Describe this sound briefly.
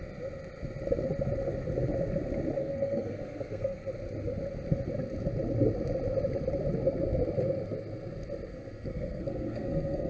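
Muffled underwater noise picked up by a camera held in the water.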